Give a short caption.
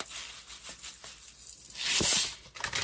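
Wooden chopsticks tossing shredded vegetables and chives with red pepper flakes in a glass mixing bowl: rustling of the vegetables and scattered light clicks of the chopsticks against the glass.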